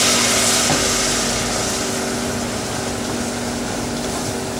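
Chicken stock hitting a hot blond roux in a stainless steel saucepan, hissing and sizzling hard at first and slowly dying down as it is stirred in with a wooden spoon, over a steady low hum.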